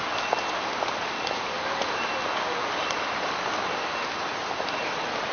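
Street noise at a busy city intersection: a steady hiss of traffic and passers-by, with scattered small clicks and a few short, faint high beeps.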